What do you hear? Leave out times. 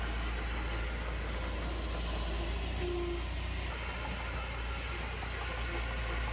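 Engine of a heavy earthmoving machine running steadily, with a deep low rumble.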